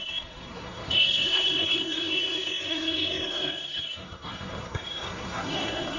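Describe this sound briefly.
Horns blaring in long held blasts from a slow-moving convoy of farm tractors, over the low rumble of their diesel engines.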